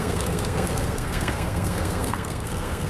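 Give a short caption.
CSX freight train's boxcars rolling past: a steady rumble and rattle of wheels on rail, with scattered clicks.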